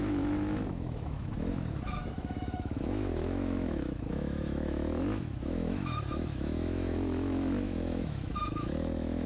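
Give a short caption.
Enduro dirt bike engine revving up and down without a break as the throttle is worked along the trail, with scattered knocks and clatter from the bike over the ground.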